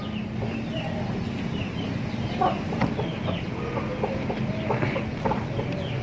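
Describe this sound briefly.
Chickens clucking in the background.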